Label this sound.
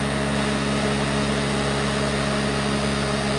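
electric fan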